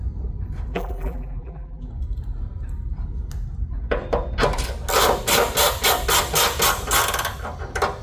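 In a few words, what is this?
ratchet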